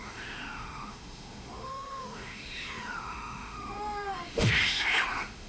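Two domestic cats, an orange tabby and a grey tabby, in a standoff: long wavering yowls that glide up and down in pitch. About four and a half seconds in they break into a fight, with two loud, harsh squalls.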